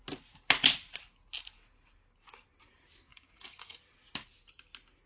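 Plastic DVD case being handled and opened, its hinged inner disc tray swung over: a string of sharp plastic clicks and snaps, loudest about half a second in.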